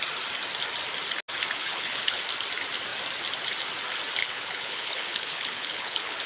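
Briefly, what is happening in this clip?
Steady rain falling: an even hiss with scattered ticks of individual drops.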